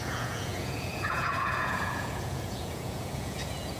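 Mostly near silence, with one faint, brief gobble from a wild turkey gobbler about a second in.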